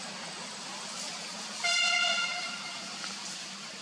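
A single vehicle horn honk about two seconds in: one steady, flat tone with many overtones, under a second long, fading out over a faint background hiss.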